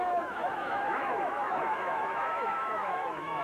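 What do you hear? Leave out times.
Football crowd cheering, shouting and talking, many voices overlapping with no single voice standing out.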